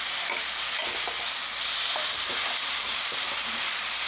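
Chicken pieces sizzling as they stir-fry in a coated pan, tossed with two wooden spoons that tap and scrape a few times. The sizzle grows louder and brighter about two seconds in.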